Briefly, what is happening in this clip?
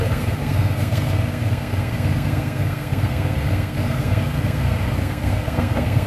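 Steady low background rumble with a faint constant hum and no distinct events.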